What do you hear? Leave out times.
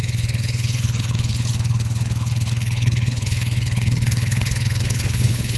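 ATV engine idling steadily, a constant low drone.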